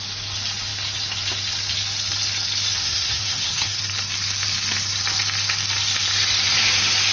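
Stuffed rabbit roll sizzling as it sears in hot oil in a frying pan, a steady hiss that grows a little louder near the end. The meat is being seared to crisp the outside.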